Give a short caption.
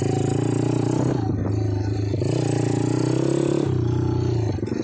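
Kawasaki KLX pit bike with a BBR 143 cc big-bore single-cylinder engine running under way, heard from on the bike.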